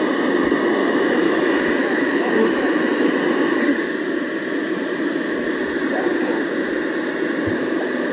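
RadioShack 12-996 NOAA weather radio hissing with steady static on weather channel 1, a little softer about halfway through. No station is coming in: the attempt to receive the distant transmitter fails.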